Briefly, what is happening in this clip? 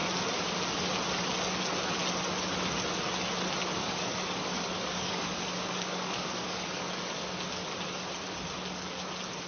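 Steady rain-drop noise with a constant low tone held underneath. The tone is the track's added healing frequency.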